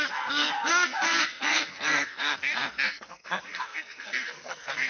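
Domestic geese honking over and over, several birds calling over one another at about two or three honks a second.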